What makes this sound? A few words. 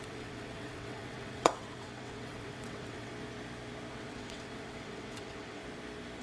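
cutlery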